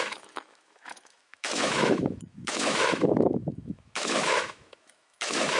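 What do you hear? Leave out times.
Firearms shot in rapid strings.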